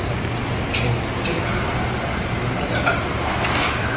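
Metal spoons clinking against plates a few times over a steady low hum of restaurant background noise.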